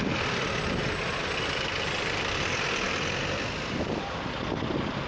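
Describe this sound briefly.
Heavy diesel lorry engine running as a Volvo tractor unit hauling a railway carriage on a low-loader moves slowly past and manoeuvres, with road traffic noise.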